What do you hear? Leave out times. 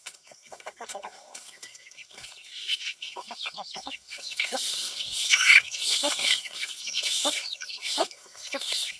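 Chickens clucking and squawking inside woven bamboo carry-cages, with rustling and clicking of the bamboo as the cages are lifted and handled.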